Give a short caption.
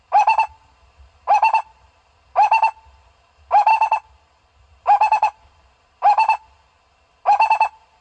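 Barbet call.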